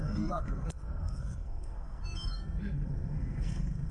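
Steady low road and engine rumble heard from inside a moving car's cabin. A short run of high chirps sounds a little after two seconds in.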